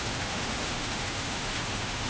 Chicago Riverwalk, Chicago, IL, USA - Vietnam Memorial Fountain